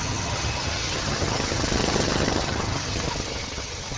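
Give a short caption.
Street traffic.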